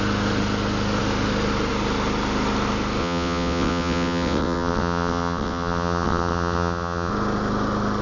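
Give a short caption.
Briggs & Stratton Quantum single-cylinder engine on a walk-behind lawn mower running steadily. Its governor linkage is not working right: a stick jammed in the linkage is setting the engine's speed.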